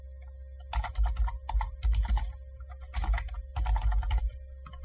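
Typing on a computer keyboard: quick runs of keystrokes start about half a second in and stop about a second before the end, over a faint steady hum.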